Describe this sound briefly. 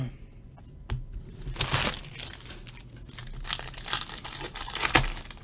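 Trading card pack wrappers being torn open and crinkled by hand, in irregular bursts of crackling.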